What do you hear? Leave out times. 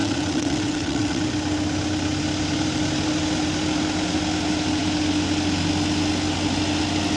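Light dump truck's diesel engine running steadily as its hydraulic hoist raises the loaded tipper bed, with a constant low hum and a steady tone above it.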